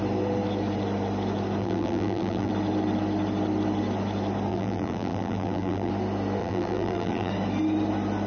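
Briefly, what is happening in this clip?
Steady low electrical hum of the reflow soldering equipment heating a circuit board as its solder paste melts. Faint, short pitched tones come and go in the background.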